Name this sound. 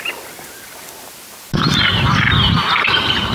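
birds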